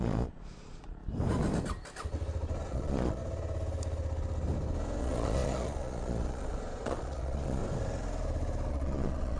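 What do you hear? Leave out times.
Single-cylinder KTM adventure motorcycle: a few knocks.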